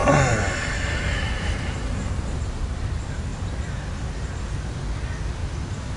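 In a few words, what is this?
sigh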